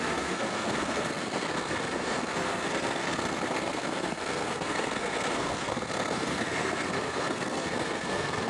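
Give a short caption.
BSA 441 single-cylinder four-stroke motorcycle engine running at road speed, heard from the handlebars with wind rushing over the microphone.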